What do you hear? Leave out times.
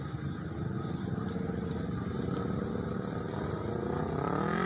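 Motocross dirt bike engines running throughout.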